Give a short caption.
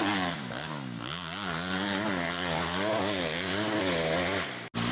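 Honda CRF250R dirt bike's single-cylinder four-stroke engine revving hard up and down as it rides along a forest trail, its pitch rising and falling again and again through the throttle and gear changes.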